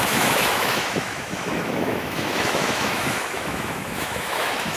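Gusty storm wind buffeting the microphone over choppy waves washing and splashing along the shoreline.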